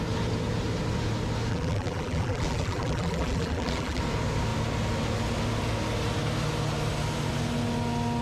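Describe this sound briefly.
Large farm-machinery diesel engine running steadily under harvest work, with a deep steady hum.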